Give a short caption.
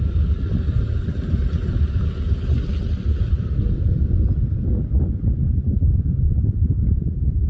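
Low rumble of a vehicle driving slowly over a rough dirt trail, heard from inside the cab.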